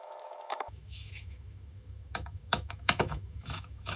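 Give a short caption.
Irregular light plastic and metal clicks and taps from a laptop's internal parts being handled, as the battery is lifted out.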